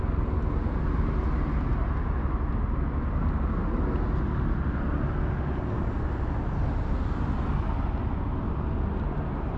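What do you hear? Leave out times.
Steady road traffic on a wide city street, cars passing with a constant low rumble of engines and tyres.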